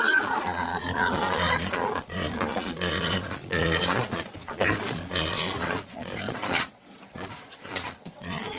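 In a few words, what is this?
pig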